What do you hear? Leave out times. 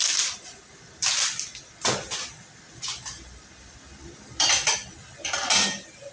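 Metal kitchen utensils clinking and knocking against a plate and a pan: several short, sharp clatters.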